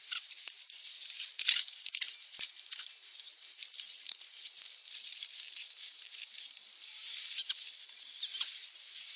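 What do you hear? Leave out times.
Rustling and shuffling of cardboard and tools being handled, with many scattered light clicks and scrapes.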